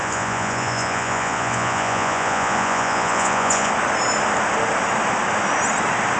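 Steady outdoor background hiss with faint, short bird chirps now and then.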